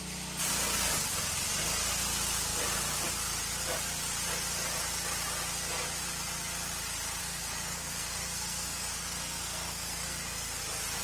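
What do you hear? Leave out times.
Pressure washer running steadily: a constant motor hum under the hiss of its water jet spraying.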